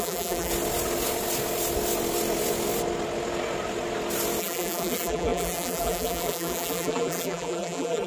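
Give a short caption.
Compressed-air spray gun hissing as it sprays finish onto teak tabletops, the hiss cutting out briefly several times as the trigger is let go, over a steady motor hum.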